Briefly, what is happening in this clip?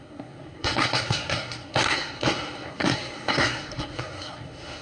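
Paintball markers firing.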